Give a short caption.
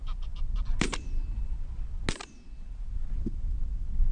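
Geese honking a few times.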